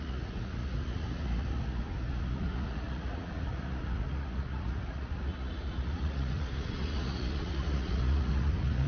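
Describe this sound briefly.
Busy city-boulevard traffic: a steady rumble of cars and other road vehicles running past.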